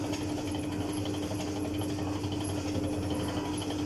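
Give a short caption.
Motor-driven dough roller machine running steadily as noodle dough passes through its rollers, with a constant hum and a fast low rattle.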